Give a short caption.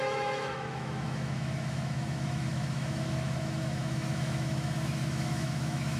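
Sound from the onboard sound systems of HO-scale model diesel locomotives (SD70ACe and SD70M-2 models): a steady diesel engine rumble, with a multi-note horn sounded several times, some blasts long and some short.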